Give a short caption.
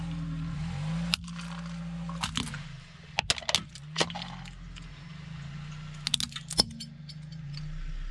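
Car tyre rolling over and crushing small plastic objects on asphalt.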